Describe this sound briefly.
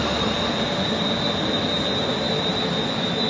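London Northwestern Class 350 Desiro electric multiple unit slowing to a stand at the platform. There is a steady rumble with a high, steady whine throughout, and the sound eases off slightly as the train stops.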